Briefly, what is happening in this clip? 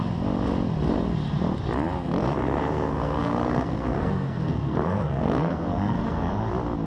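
Dirt bike engine being ridden hard around a motocross track, its pitch rising as it revs up through the gears and dropping at shifts and braking, over and over, with wind rushing over the microphone.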